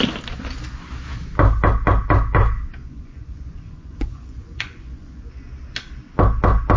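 Knuckles knocking on a hotel room door: two rounds of quick knocking, about six knocks each, some four seconds apart.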